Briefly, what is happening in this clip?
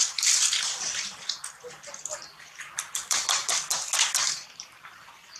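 Dry fallen leaves rustling and crackling as a monkey moves over them.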